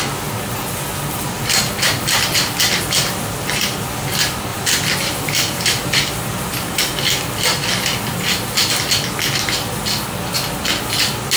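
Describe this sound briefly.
Hand-twisted glass seasoning mill grinding.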